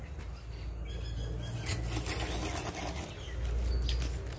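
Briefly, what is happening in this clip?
Strutting tom turkeys drumming.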